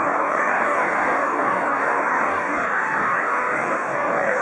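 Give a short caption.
Passenger trains rolling over the station tracks.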